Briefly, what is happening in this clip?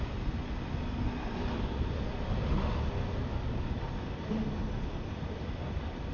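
Tram running along the street, a steady rumble.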